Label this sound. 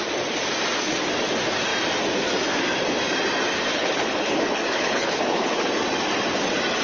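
freight train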